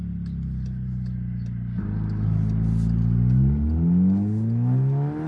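Turbo-swapped Volkswagen Jetta GLI (MK6) four-cylinder engine heard from inside the cabin, holding a steady note for about two seconds, then pulling hard under full throttle with its pitch rising. The pitch drops at an upshift about three and a half seconds in, then climbs again.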